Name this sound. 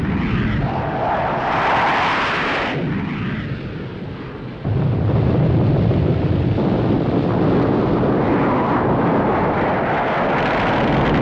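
jet aircraft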